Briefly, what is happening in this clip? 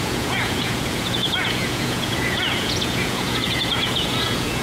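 Wild birds calling at a watering hole: many short chirps and calls, one after another, with some honking, goose-like calls among them.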